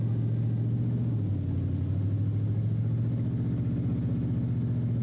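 Mobile crane's engine running steadily at constant speed, a low, even hum whose tone shifts slightly about one and a half seconds in.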